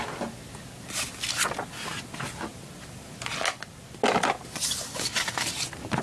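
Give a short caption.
Intermittent handling noises from unboxing.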